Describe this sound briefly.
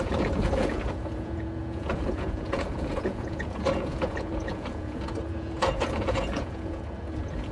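Timber truck's loader crane at work on a load of birch: a steady hum under irregular knocks and clatter of logs being handled and evened against the load.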